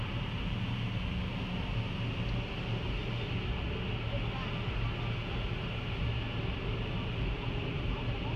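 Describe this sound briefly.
Automatic car wash heard from inside the car: a steady rush of water jets spraying and sheeting over the windshield and body, with the low rumble of the wash machinery.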